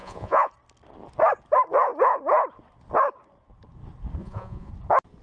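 Dog barking in play: short, sharp barks, with one bark, a quick run of about five, another, and a last single bark near the end.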